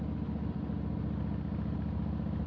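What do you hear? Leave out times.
Motorcycle engine running steadily while the bike cruises at an even speed, heard close up from the bike as a constant low, rapidly pulsing drone.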